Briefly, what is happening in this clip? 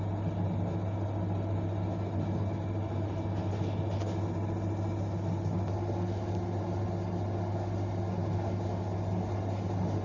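Steady low hum and rumble inside the passenger car of an ER9M electric multiple-unit train, unchanging throughout.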